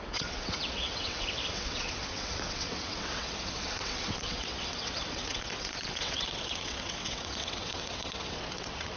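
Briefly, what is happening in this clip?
A handful of sharp metallic clicks and taps as a knife point is worked against a tin can lid.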